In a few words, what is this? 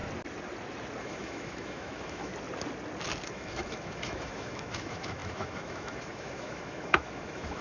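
scraping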